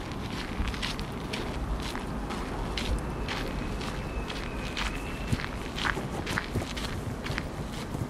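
Footsteps walking at a steady pace on a packed dirt path, about two steps a second, over a low steady background rumble.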